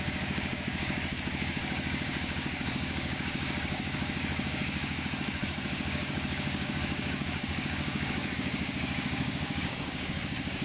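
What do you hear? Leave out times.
Sawmill band saw running, its blade cutting lengthwise through a dry teak log: a steady low machine drone under a continuous high cutting noise.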